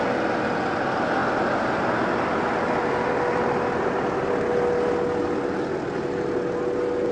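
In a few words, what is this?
car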